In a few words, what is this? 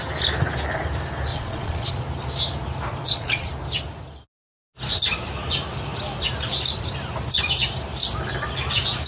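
bird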